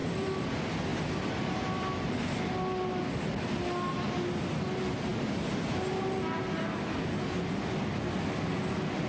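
Steady, loud industrial noise of smelter furnaces and machinery, with short pitched tones coming and going over it.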